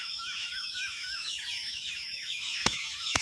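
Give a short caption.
Many quail calling at once: a dense chorus of short, repeated, overlapping chirps over a steady high hiss.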